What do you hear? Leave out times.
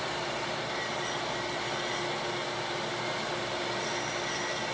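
Small electric disc sander running steadily, a constant motor hum and whine over a hiss, as small plastic curling-shoe slider pieces are held against the sanding disc to shape them.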